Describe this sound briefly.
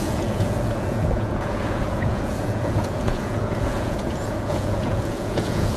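A motor vehicle driving: steady engine and road rumble with a constant hum.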